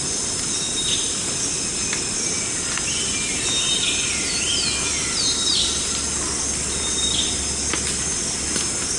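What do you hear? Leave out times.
Tropical rainforest insects in a steady, high-pitched chorus, with many short, falling bird calls scattered through it and a few sharp clicks.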